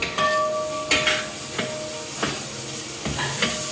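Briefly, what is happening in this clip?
Sliced onions and green chillies sizzling in hot coconut oil in a wide metal uruli. A steel spatula stirs them, scraping and clicking against the pan, and now and then the pan rings briefly.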